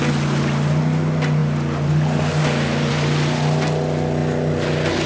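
Motorboat engine running with a steady drone over a rushing noise, with no real rise or fall in pitch.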